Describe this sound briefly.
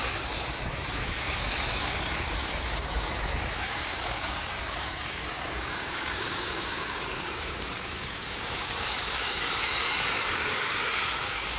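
Flame-spray metalizing gun spraying 85/15 zinc-aluminum: a loud, steady hiss of its gas flame and atomizing jet that runs without a break.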